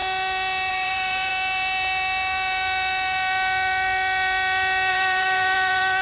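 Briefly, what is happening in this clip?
Siren sound on a punk demo tape recording.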